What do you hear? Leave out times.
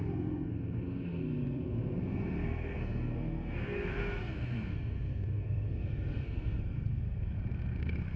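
A long procession of motorcycles, sport bikes and cruisers, riding past one after another: a steady mix of engines, each one rising and falling in pitch as it revs and passes.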